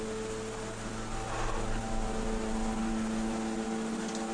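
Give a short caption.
Low, steady electrical hum made of a few held pitches.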